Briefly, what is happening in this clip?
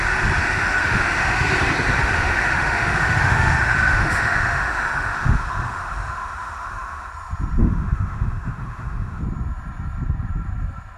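Stadler Flirt electric multiple unit passing at speed: wheels on rail and a running hum, with wind buffeting the microphone.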